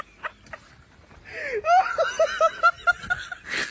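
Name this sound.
laughter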